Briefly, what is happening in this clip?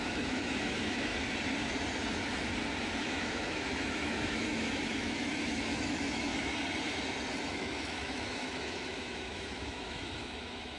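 InterCity passenger train hauled by an EP09 electric locomotive departing.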